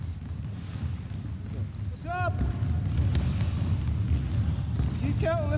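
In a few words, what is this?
basketball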